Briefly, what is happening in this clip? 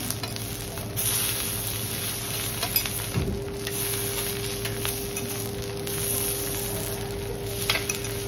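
Food sizzling on a teppanyaki iron griddle, with metal spatulas clicking and scraping against the plate.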